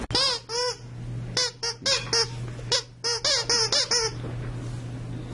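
Squeaker in a plush dog toy squeezed by hand, giving about a dozen short, high squeaks in quick runs that stop about four seconds in.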